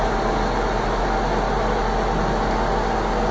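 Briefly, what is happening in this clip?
Steady room ventilation noise: an even hiss with a low hum and a few faint steady tones, unchanging throughout.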